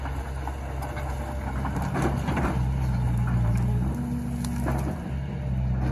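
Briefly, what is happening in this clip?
Excavator's diesel engine running under hydraulic load while its bucket pushes and piles cut pine branches.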